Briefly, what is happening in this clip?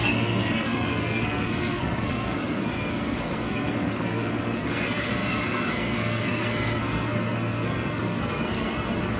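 Electric commuter trains running on the line: a steady rail rumble and low hum.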